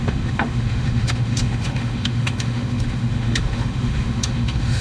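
Steady low engine hum, with scattered sharp clicks and taps at irregular moments.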